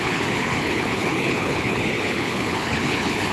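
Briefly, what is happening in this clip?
Water pouring over a low dam spillway and churning through whitewater below.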